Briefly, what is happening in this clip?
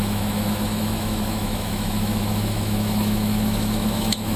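Rambler race car's engine running hard at track speed, heard from inside the stripped cabin.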